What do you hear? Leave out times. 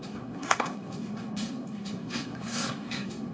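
Scattered sharp clicks and cracks of a cooked lobster's shell being broken and picked apart by hand with a shell cracker, over a steady low hum.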